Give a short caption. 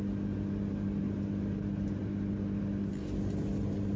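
Running noise of a JR East E3 series Yamagata Shinkansen train heard from inside the passenger car: a steady low hum and drone from wheels and motors.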